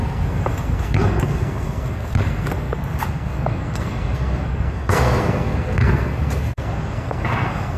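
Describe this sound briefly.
A basketball bouncing on a hard outdoor court.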